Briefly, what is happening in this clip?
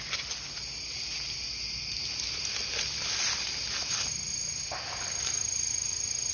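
Forest insects droning steadily at a high pitch.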